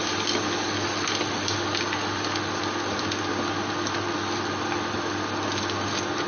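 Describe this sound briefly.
Chicken pieces and mixed vegetables sizzling in a frying pan.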